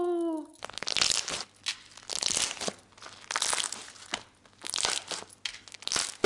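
Slime being squeezed and worked by hand, an irregular run of crackling, popping squelches, several a second. A long held vocal note ends under a second in.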